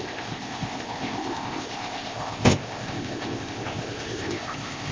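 Chopped vegetables frying in a steel wok on a gas stove, a steady sizzle, with one sharp click about two and a half seconds in.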